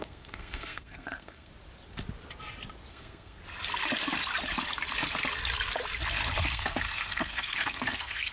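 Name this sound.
running water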